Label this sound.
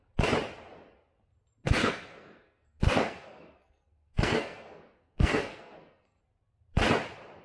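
pistol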